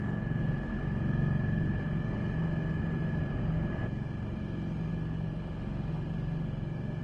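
Small dinghy outboard motor running steadily under way, a constant engine hum with a thin, steady high whine above it.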